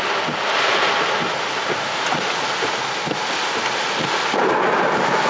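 Heavy wind-driven rain lashing a car during a rain-wrapped tornado, heard from inside the vehicle, with scattered taps of rain and debris striking it. The wind surges louder about four and a half seconds in.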